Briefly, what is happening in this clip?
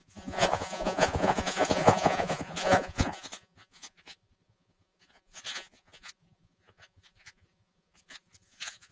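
Hands handling keyboard unboxing materials in bursts with short pauses: paper leaflets rustling, a braided cable and a small plastic bag being handled, and a fabric dust cover rustling, with scattered small clicks and scrapes between.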